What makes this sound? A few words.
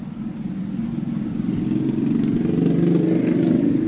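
vehicle engine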